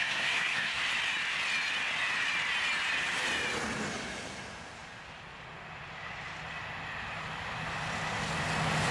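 A passenger train rushing past at speed, a loud rolling rush of wheels on rail with falling tones, that dies away about three and a half seconds in. After a short lull an electric locomotive hauling freight wagons approaches with a low hum, and its passing grows loud near the end.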